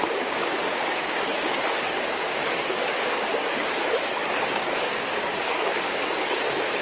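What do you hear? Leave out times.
Swift river current rushing over rocks and through shallow riffles: a steady, even hiss of moving water.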